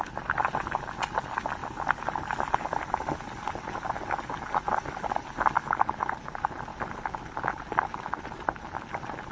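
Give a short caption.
Thick butter chicken curry sauce bubbling and popping in a frying pan, a dense, steady crackle of small bursting bubbles.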